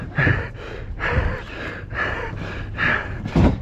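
A man breathing hard in loud gasps, about one breath a second, from the exertion of fighting a large yellowfin tuna on a spinning rod. A few short low thumps sound between the breaths.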